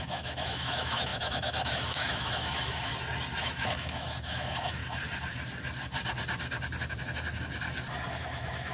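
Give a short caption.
A foam pad held in forceps rubbing and dabbing over worn white leather, a soft continuous scuffing with many small strokes, over a steady low hum.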